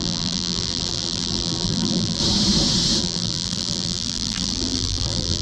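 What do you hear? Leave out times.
Cicadas calling in a steady, unbroken high drone, over a low rumble of wind on the microphone.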